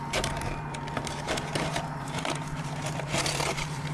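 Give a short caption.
Clear plastic egg crate being handled: scattered clicks and crinkles of thin plastic, over a faint steady hum.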